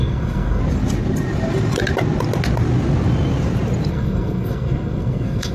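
Light clicks and clinks of hand tools and metal parts being handled, a quick cluster about one and a half seconds in and a few single clicks near the end, over a steady low hum.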